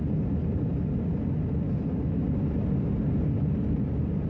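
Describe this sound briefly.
Jet airliner cabin noise heard from a window seat: the engines and the rush of air over the fuselage make a low, unchanging drone.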